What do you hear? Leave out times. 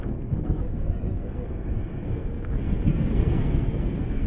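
Wind rushing over the microphone of a pole-held camera in paraglider flight.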